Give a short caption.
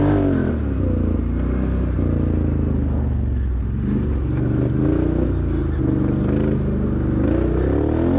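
ATV engine running under load, its pitch rising and falling again and again as the throttle is worked on and off.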